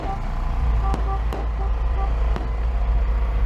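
Fireworks going off overhead: five sharp bangs, irregularly spaced about a second apart, over a steady low rumble.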